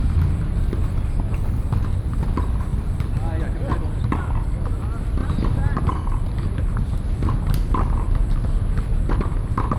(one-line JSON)
{"title": "臺灣大學, Da'an District, Taipei City - At the University Stadium", "date": "2015-07-02 19:40:00", "description": "At the University Stadium", "latitude": "25.02", "longitude": "121.54", "altitude": "17", "timezone": "Asia/Taipei"}